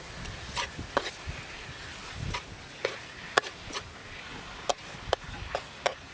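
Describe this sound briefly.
Metal ladle knocking and scraping against a steel wok as peeled boiled eggs are turned in a thick bubbling sauce.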